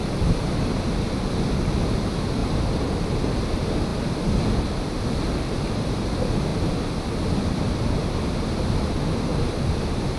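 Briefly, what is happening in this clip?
Steady rushing of a tall waterfall falling into its plunge pool, an even wash of water noise with no breaks.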